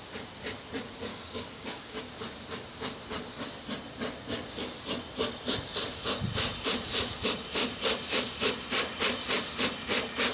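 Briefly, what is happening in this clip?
BR Standard Class 4MT 4-6-0 steam locomotive No 75078 approaching under steam with a passenger train: a steady rhythm of exhaust chuffs with steam hiss, growing louder as it nears.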